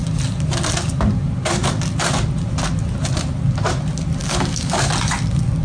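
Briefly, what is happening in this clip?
Foil balloon crinkling and tapping as a baby bats it and tugs its ribbon.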